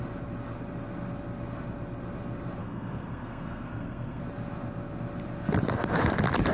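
Steady low mechanical hum with a faint held tone. Near the end, about a second of loud clattering and rustling, as of something handled close to the microphone.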